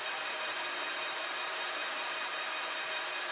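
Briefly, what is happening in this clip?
A few light metallic clicks as the steel block is set in the lathe chuck.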